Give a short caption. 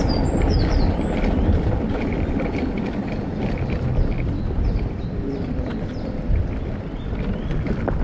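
Bicycle tyres rumbling and the bike frame rattling as it rolls over cobblestones.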